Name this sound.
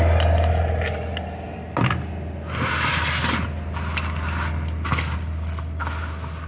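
vehicle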